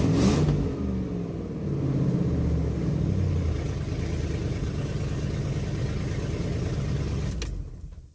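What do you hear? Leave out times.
Ford pickup truck engine just after starting, idling.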